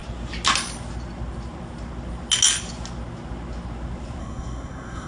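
A coin clinking on the small dish of a No-Face coin-bank toy: one metallic click about half a second in, then a sharper double clink about two and a half seconds in.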